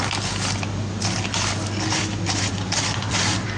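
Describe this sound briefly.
Metal spoon tossing crisp French fries in a bowl: irregular clicks and taps of spoon against bowl and fries.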